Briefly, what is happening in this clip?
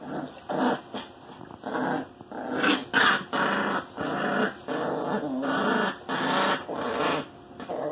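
Scottish terriers, an adult and a puppy, growling at each other in play: a long run of short, rough growls and grumbles, on and off, with an occasional whimper.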